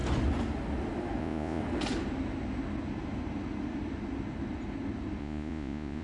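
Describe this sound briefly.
High-floor Stadtbahn light-rail train in an underground station.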